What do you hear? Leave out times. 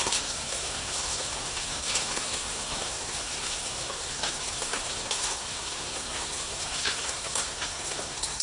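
Hail falling in a steady hiss, with irregular sharp clacks and pings of hailstones striking hard surfaces, a few ringing briefly.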